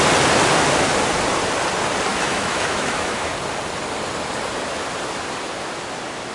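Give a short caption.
Ocean surf.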